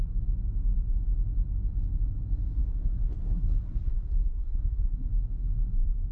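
Steady low rumble of a car's engine and tyres, heard from inside the cabin while driving. A brief rattle comes a little past halfway.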